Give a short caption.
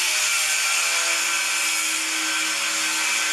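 A corded power tool cutting through square steel tubing, running steadily with a hissing cut.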